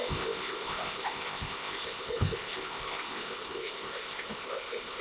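Small artificial rock waterfall pouring into a shallow pond, a steady rushing, splashing hiss. A couple of brief low bumps come near the start and about two and a half seconds in.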